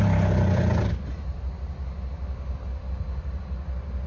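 Mobile crane's diesel engine running under load with a steady low rumble, surging loudly for about a second at the start and then settling back.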